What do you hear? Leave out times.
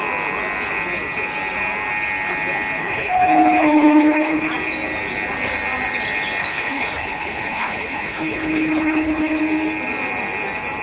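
An electric multiple-unit local train standing at a platform, its equipment giving a steady whine.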